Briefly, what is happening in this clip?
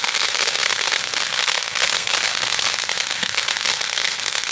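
Ground firework fountains hissing and spraying sparks.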